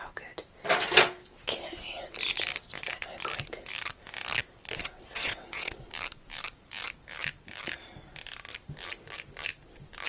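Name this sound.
hands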